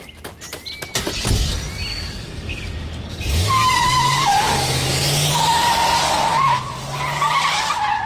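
A thump, then a car engine running hard with tires screeching as it speeds away; the squeal wavers in pitch and fades near the end.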